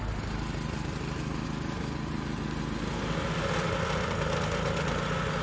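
Petrol vibratory plate compactor running steadily as it compacts fresh asphalt, a small engine with a rattling vibration. It gets a little louder and brighter a little after three seconds in.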